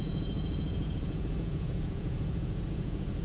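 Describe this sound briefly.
Robinson R66 helicopter in flight: steady heavy rotor and turboshaft engine noise, with a faint high turbine whine over it.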